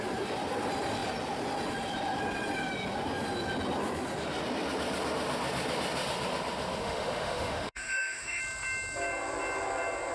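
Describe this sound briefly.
Freight cars rolling past close by: steady wheel-on-rail noise with a wavering squeal from the wheels.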